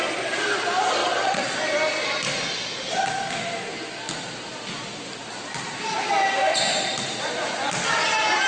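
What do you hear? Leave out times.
A basketball bouncing on a hardwood gym floor at irregular intervals, each bounce echoing in the large hall, with voices talking in the background.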